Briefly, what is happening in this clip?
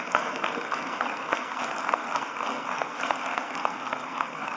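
Audience applauding, the applause slowly dying away.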